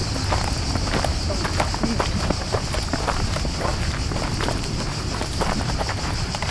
Corfu, Greece - Blind Soundwalk in Vidos Island
Record by: Alex and Eleni